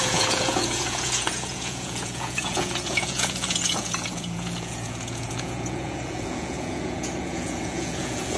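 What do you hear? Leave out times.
Hydraulic excavator's diesel engine running steadily while its bucket scrapes through and scoops stone and brick rubble.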